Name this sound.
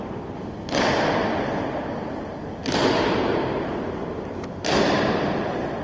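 marching footsteps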